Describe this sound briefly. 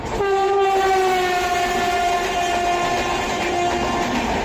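A passenger train passing through the station without stopping sounds its horn in two long blasts.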